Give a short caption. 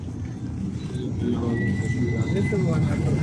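A low vehicle hum that grows steadily louder, with faint voices in the background.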